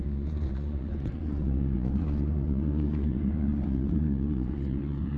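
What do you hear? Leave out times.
A steady low engine drone with a constant pitch, running unchanged throughout, with a few faint clicks over it.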